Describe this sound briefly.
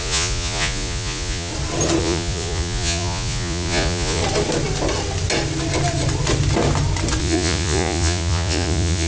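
Egg-coated dosa frying in a pan on a gas burner, egg side down, with a steady light sizzle and scattered short clicks.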